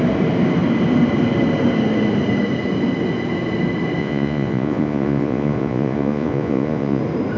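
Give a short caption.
A Class 378 Electrostar electric multiple unit runs into the platform and brakes to a stop. Its traction motors whine in a falling pitch as it slows, over rail and wheel noise that is loudest as the cars pass close, and a steady high whine ends as it stands.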